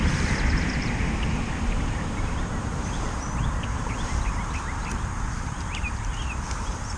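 Steady wind rumble on the microphone, with faint short bird chirps scattered through the first few seconds.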